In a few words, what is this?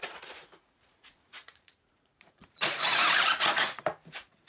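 impact driver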